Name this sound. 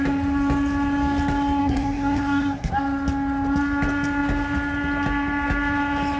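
steam whistle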